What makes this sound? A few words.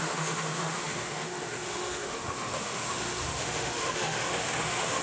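fish-cleaning station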